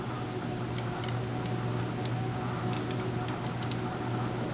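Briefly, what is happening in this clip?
Small neodymium magnet spheres clicking together in light, irregular ticks as rings of balls are joined into a tube. A steady low hum runs underneath.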